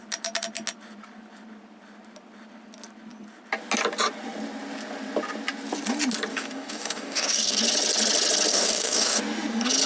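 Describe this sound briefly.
A small wooden piece rubbed by hand on sandpaper.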